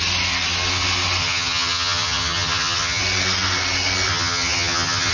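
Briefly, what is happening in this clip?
Electric power sander running steadily against a boat keel, grinding off old antifouling paint.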